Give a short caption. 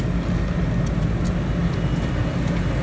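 Stopped Amtrak Pacific Surfliner train with its diesel locomotive idling.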